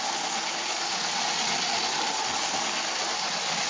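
LEGO City High-Speed Passenger Train running at top speed around a loop of plastic track: a steady electric motor whine over a constant rattle of the wheels on the track.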